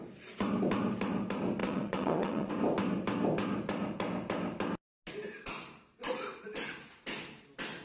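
Hammer tapping a marble floor slab to bed it down level on its mortar, in quick even knocks of about four a second. After a brief break about five seconds in, the knocks come slower and more spaced out.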